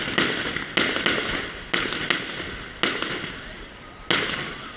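Aerial fireworks bursting overhead in quick succession: about eight sharp bangs, several in close pairs, each dying away quickly. The last comes about four seconds in.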